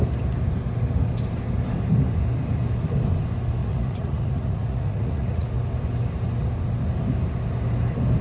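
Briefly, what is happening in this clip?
Steady low rumble of a TEMU2000 Puyuma tilting electric train running at speed, heard from inside the passenger car, with a few faint clicks.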